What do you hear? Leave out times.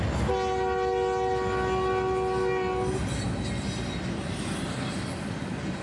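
BNSF diesel locomotives rumble as they approach at the head of a double-stack container train.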